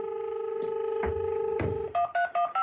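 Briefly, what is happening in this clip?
Uniden XDECT cordless phone handset.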